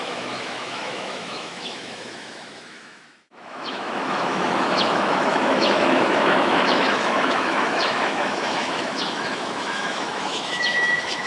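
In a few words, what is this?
bird chirps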